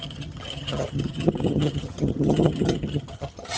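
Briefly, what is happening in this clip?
Mechanic's creeper rolling and rattling over a concrete floor, its small caster wheels making a rapid, dense rattle with scuffing as a person moves under the truck.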